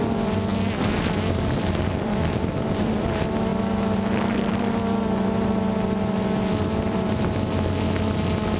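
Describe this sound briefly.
Drone's electric motors and propellers humming steadily.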